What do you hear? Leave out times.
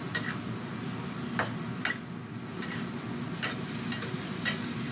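Metal ladle stirring and scraping bottle gourd pieces around a wok.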